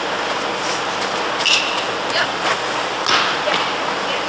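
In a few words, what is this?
soccer ball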